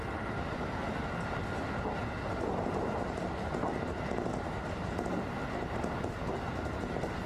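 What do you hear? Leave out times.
JR electric train running steadily at speed, heard from inside the front car: an even rumble of wheels on rail with a steady high whine over it.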